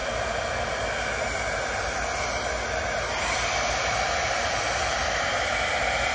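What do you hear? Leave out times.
Small travel hair dryer running steadily, blowing air over wet acrylic paint in a Dutch pour.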